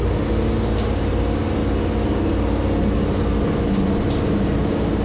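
JR Hokkaido H100 diesel-electric railcar moving at low speed, heard from inside the car: a steady drone of the engine and traction motors with a few faint clicks.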